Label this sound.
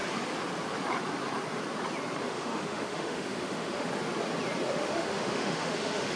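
background noise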